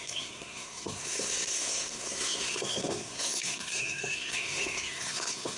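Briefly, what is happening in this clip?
Dry leaf litter rustling, with small twigs and sticks cracking and clicking, as a ground trap is set by hand on the forest floor.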